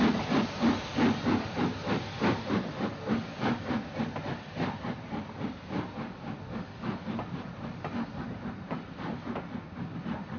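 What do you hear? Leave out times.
Steam locomotive pulling away.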